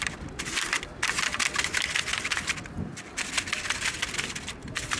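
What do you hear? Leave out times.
Dry cat food kibble clattering and crunching close to the microphone, in four bursts of rapid clicks.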